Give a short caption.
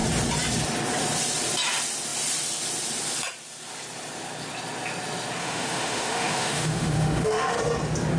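Beef burger patty sizzling on a flat-top griddle under a metal melting dome.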